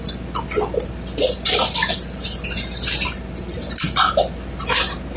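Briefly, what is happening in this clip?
Close-up mouth sounds of eating a chocolate-coated soft-serve ice cream bar.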